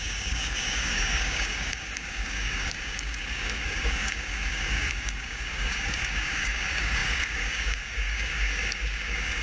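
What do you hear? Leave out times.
Wind buffeting hard on the camera microphone of a moving motorcycle.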